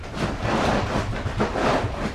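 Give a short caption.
Fabric stuff sacks and backpack nylon rustling as they are handled and pushed around inside a pack, in several uneven bursts.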